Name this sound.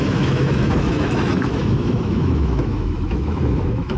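truck engine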